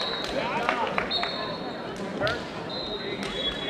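Referee whistles blowing across a gym hall of wrestling mats: a short blast at the start, then two longer blasts of about a second each. Shoes squeak and knock on the mats, under a murmur of voices in the hall.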